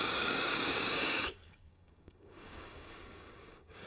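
Eleaf Ello Pop sub-ohm tank on an iStick Mix mod being fired at around 80 watts while drawn on: a steady hiss of air pulled through the airflow and over the coil, which stops sharply about one and a half seconds in. After a short gap comes a softer, breathy exhale that lasts about a second and a half.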